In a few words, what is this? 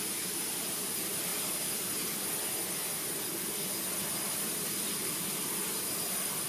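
jet engine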